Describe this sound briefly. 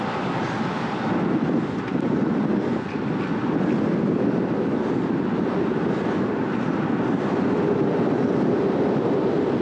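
Steady rush of wind over the microphone of a road bike riding fast, around 40–47 km/h, mixed with the hum of its tyres on asphalt.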